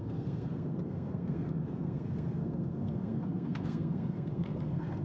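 Steady engine and tyre rumble of a moving car, heard from inside its cabin.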